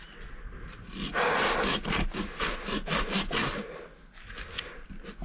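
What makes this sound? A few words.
hoof rasp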